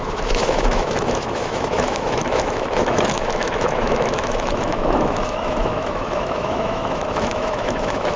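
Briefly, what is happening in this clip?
Radio-controlled car driving over grass and ground: steady motor and tyre rumble with a faint wavering whine and a few sharp knocks as it bumps along.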